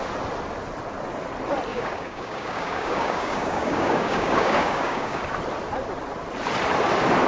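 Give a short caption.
Sea waves breaking on a sandy beach.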